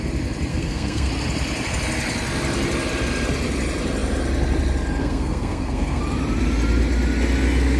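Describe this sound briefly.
Diesel multiple unit's underfloor engine running as the train pulls away from the platform and draws nearer, growing steadily louder.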